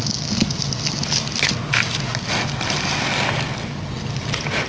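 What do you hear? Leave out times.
Maltese puppies playing: scattered rustling, scratching and small clicks as they move about on carpet and in a fabric pet bed.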